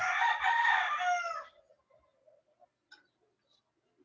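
A rooster crowing once: a single strained call of about a second and a half that drops in pitch and fades at its end.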